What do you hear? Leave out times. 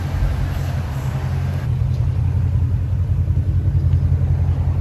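Mercedes CL 550's V8 running steadily through an exhaust with the muffler removed and the catalytic converters and resonators still fitted, a deep low rumble.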